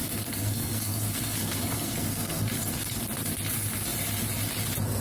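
Whole fish frying in oil in a wok: a steady sizzle with many small crackles and pops, over a steady low hum.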